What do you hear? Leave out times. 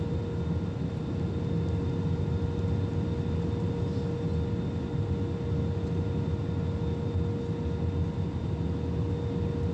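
Cabin noise inside an Airbus A320 airliner on its descent: the steady rush of the engines and airflow.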